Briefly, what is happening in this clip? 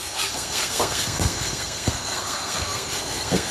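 Pot of pork-leg palo stew simmering under a glass lid: faint bubbling with a few soft pops scattered through.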